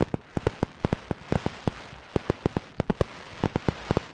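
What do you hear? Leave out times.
Large fireworks display.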